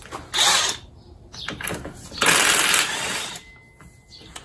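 DeWalt impact wrench hammering on a nut to loosen it. There is a short burst about half a second in, then a louder, longer burst of rapid hammering around two and a half seconds in.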